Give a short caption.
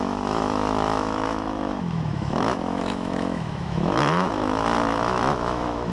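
Dirt bike engine under hard riding on a motocross track, revving up through the gears and dropping off again and again as the rider shifts, brakes and accelerates through turns, heard from the rider's helmet.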